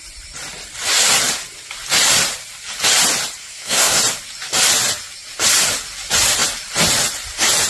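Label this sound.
broom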